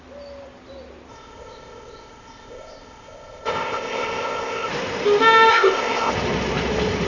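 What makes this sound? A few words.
miniature train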